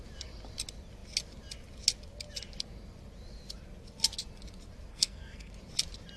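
Utility-knife blade shaving the end of a thin myrtle scion into a wedge for cleft grafting: faint, short, crisp cutting clicks at irregular intervals, roughly one every half second to second.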